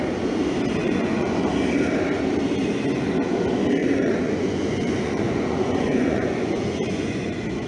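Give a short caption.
Intermodal freight train of pocket wagons carrying lorry semi-trailers rolling past close by: a steady, dense rumble and clatter of wagon wheels on rail.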